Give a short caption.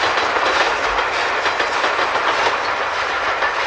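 Steam-hauled passenger train running past on jointed track.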